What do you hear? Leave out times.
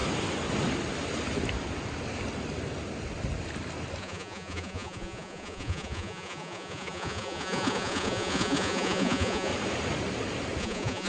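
Small sea waves washing in over rocks and stones at the shoreline.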